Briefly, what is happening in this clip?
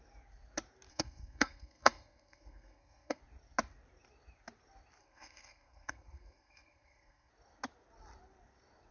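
A curved sickle blade chopping into the green husk of a tender coconut to open it for drinking: a couple of dozen sharp chops, irregularly spaced, often several in quick succession.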